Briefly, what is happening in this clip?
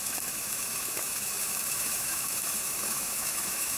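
Thin-sliced beef sizzling in a frying pan over a canister gas stove: a steady hiss that grows slightly louder, with a few faint clicks.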